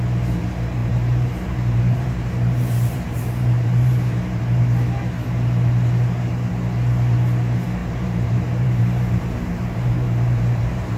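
A steady low mechanical hum that swells and eases slightly every second or two.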